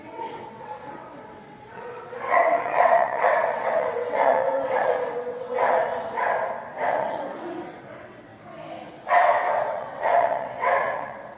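Dog barking off-camera in an animal shelter kennel: a run of about ten barks at roughly two a second, then after a short pause three more near the end.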